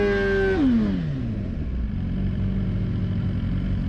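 Suzuki GSX-R sport bike engine revved up and held high for a moment, then the revs fall away over about half a second as the clutch is let out for a standing-start launch, settling into a lower, steady engine note under acceleration.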